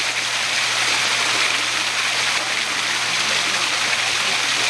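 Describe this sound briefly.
Steady rush of a small waterfall pouring into a garden koi pond.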